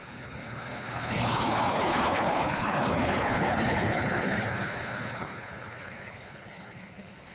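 A tractor-trailer passing by on the highway: its engine and tyre noise swell over about two seconds, peak, then fade away as it goes by.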